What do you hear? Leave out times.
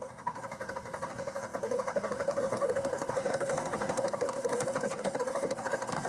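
Miniature steam locomotive running with a passenger train, its chuffing and wheel noise steady and rising and falling as it passes.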